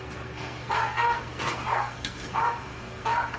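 A dog barking a few short times in the background, fairly faint, with pauses between the barks.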